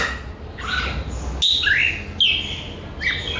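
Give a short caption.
Red-whiskered bulbul singing.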